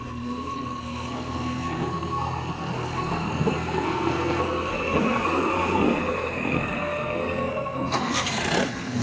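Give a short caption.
Heavy diesel engine of a JCB 3DX backhoe loader running and working hard under load as its bucket pushes a mud-stuck trolley.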